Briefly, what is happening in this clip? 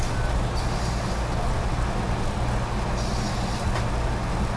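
Steady low rumble of a moving SEPTA electric commuter train heard from inside the passenger car.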